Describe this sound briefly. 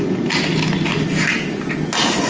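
Matchbox handled with a few clicks and scrapes.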